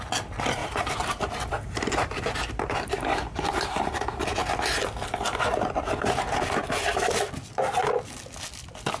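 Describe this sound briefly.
A cardboard shipping box being opened with a hobby knife: the blade scraping through the packing tape and the flaps rustling, with small knocks against the desk.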